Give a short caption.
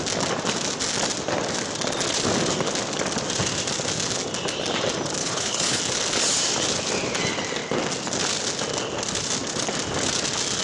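Many fireworks going off at once: a dense, unbroken run of bangs and crackling, with short high whistles now and then.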